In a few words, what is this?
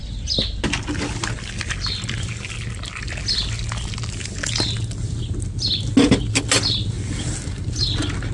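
bird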